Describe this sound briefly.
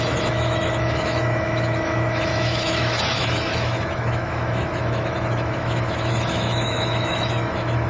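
ROPS test rig running with a steady hum while the steel cab is loaded, broken by sharp bangs from the loaded structure.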